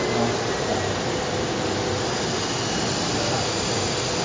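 Steady rushing noise with a faint, even hum underneath, holding one level throughout.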